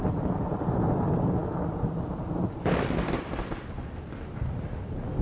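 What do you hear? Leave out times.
Recorded thunderstorm.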